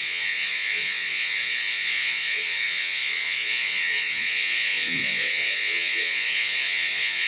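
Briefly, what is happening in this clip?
Whole chicken deep-frying in hot oil in a small pot: a steady sizzle of bubbling oil.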